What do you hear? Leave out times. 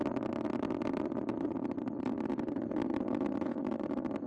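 Delta IV Heavy rocket's three RS-68A engines heard in flight.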